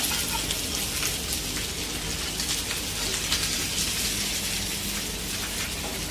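Hot oil sizzling steadily around pieces of surmai (kingfish) shallow-frying in a pan, with a few faint clicks.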